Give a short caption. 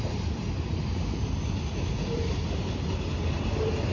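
Battery-powered Dallas streetcar running along the rails and passing close by, with a steady heavy rumble.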